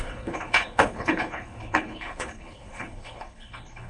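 Hands working new bunk material onto a Dormobile roof bunk's metal frame: a string of irregular clicks, taps and rustles, busiest in the first two seconds or so and then sparser.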